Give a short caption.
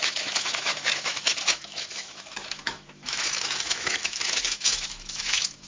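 Baking parchment being unrolled, cut and crinkled as it is laid into a metal baking tray, in several spells of loud rustling.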